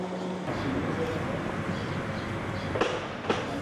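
Street background noise: a steady hum of traffic and engines, with two short sharp knocks about three seconds in.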